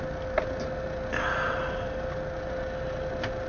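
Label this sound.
clicks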